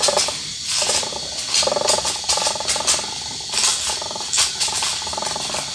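Thin holographic nail transfer foil crinkling as it is crumpled and worked between the fingers: a run of irregular crackles, strongest about one and a half seconds in.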